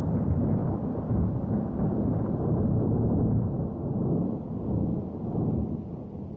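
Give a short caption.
Thunder.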